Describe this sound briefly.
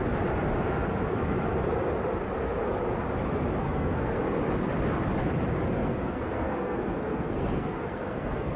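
Jet engines of an easyJet Airbus A319 airliner rolling along the runway: a steady rumbling roar that slowly eases off.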